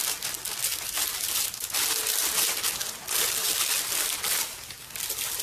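Clear plastic bag crinkling in irregular bursts as it is pulled off a protein skimmer by hand.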